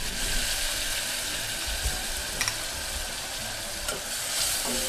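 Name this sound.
frying food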